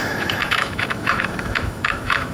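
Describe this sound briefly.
Light, irregular clicks and taps of metal and plastic parts as a router guide bushing is snapped into the router's base plate and its retainer ring fitted.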